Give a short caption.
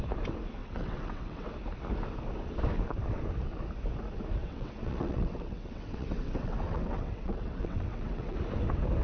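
Mountain bike riding down a rough dirt trail: a continuous rattle and clatter of the bike and its tyres over the ground, with a steady low wind rumble on the microphone.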